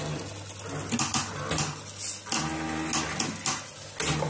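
Irregular light clicks and knocks, a few a second with uneven gaps, the loudest about four seconds in.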